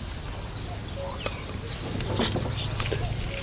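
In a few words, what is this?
cricket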